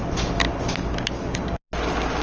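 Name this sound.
frying pan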